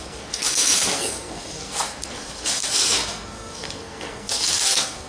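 Short bursts of scraping, rustling noise, about five of them at irregular intervals, over a low steady background.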